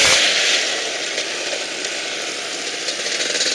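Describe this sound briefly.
Two-stroke 250cc quad engine revving up and down as it is ridden hard on dirt. The pitch swings with the throttle.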